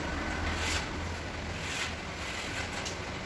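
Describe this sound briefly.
Road traffic from an adjacent highway: a steady rumble of passing cars and trucks, with scattered clicks and knocks over it.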